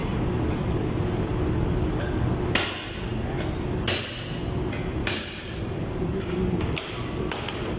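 Three sharp metallic knocks, a little over a second apart, each with a short ringing tail, over a steady workshop hum. A few lighter clicks follow near the end.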